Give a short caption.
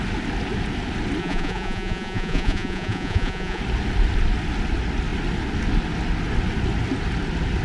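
Shallow river water flowing steadily over a cobble riffle close to the microphone, an even rushing sound.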